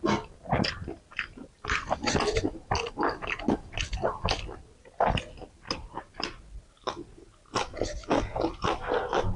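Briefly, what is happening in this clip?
Close-miked mouth sounds of eating fried pork, rice and raw leafy greens: irregular chewing and crunching.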